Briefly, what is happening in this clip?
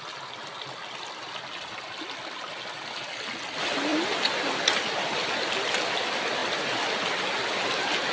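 Shallow rocky river flowing: a steady rush of water over stones.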